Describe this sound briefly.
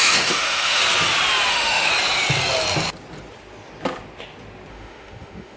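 Small angle grinder cutting through a plastic grille.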